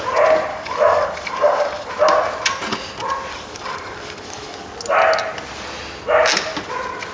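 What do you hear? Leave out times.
Plastic timing-belt cover being fitted over the engine, with light clicks and knocks of plastic and tools throughout.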